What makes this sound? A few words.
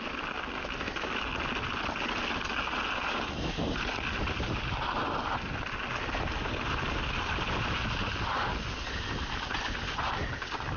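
wind noise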